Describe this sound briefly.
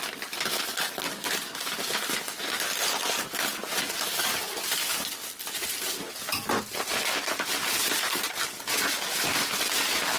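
Plastic packaging crinkling and rustling as it is handled.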